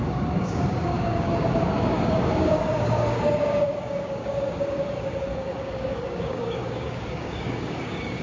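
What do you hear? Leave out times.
Taiwan Railways electric multiple-unit train running past an underground station platform.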